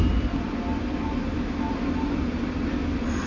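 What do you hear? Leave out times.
Higashiyama Line subway train at the platform: a hiss with a short chime of several notes.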